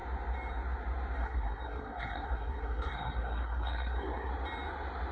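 Diesel locomotives of a stopped Union Pacific freight train running with a steady low rumble, the train ready to move off.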